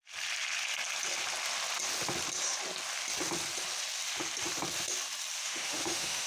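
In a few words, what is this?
frying food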